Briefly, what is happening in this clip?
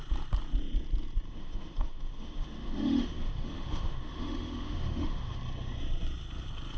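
KTM enduro motorcycle engine running under changing throttle as the bike is ridden along a dirt trail, the revs rising and falling throughout.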